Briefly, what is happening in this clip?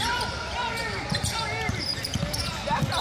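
Ball bouncing on a hardwood court during a basketball game in a large echoing gym, with repeated short high squeaks that fit sneakers on the floor. Voices of players and spectators shout throughout.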